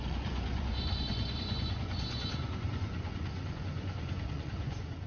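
City bus engine running at the stop with a steady low rumble. Two brief high-pitched tones sound between about a half and two and a half seconds in.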